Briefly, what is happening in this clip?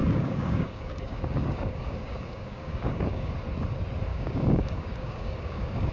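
Riding a BMX bike: wind rushing over the microphone over the steady rolling noise of the tyres on pavement.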